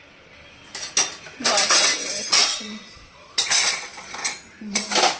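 Metal utensils clattering and scraping against a cooking pot or pan, in a string of short, irregular bursts starting about half a second in.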